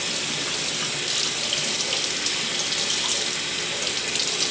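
Kitchen faucet running steadily, its stream splashing over a spiral ham held under it in a stainless steel sink.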